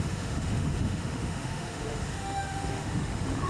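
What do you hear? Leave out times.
Hydrema 912ES rail dumper's diesel engine.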